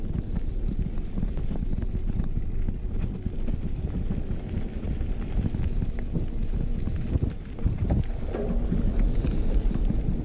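Wind buffeting the microphone over the rumble of mountain-bike tyres rolling fast on a gravel track. Short clicks and rattles from the bike are scattered throughout.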